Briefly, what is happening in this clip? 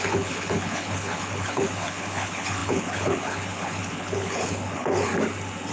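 Wooden spatula stirring a thick tomato-and-cream masala in a non-stick kadhai, scraping and knocking softly and irregularly against the pan.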